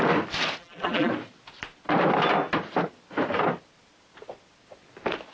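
Drawers and furniture being rummaged through: a string of short scraping slides and knocks as drawers are pulled open and pushed shut and things inside are shuffled, with one sharp click about one and a half seconds in.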